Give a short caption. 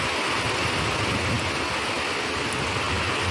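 Steady rain falling, a constant even hiss, with an uneven low rumble underneath.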